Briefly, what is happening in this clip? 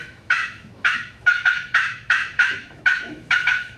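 Friction turkey call, a pot call worked with a striker, played as the cutting of an excited hen.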